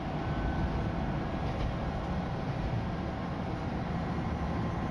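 Diesel railcar running along the line, heard from inside the car: a steady engine drone over the rumble of the wheels on the track.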